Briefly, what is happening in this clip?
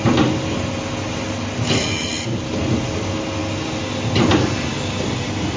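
Automatic band saw blade sharpening machine running its cycle.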